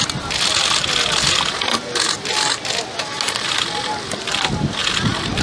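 Camera shutters clicking irregularly, many in quick runs with one sharper click about one and a half seconds in, over faint murmured voices.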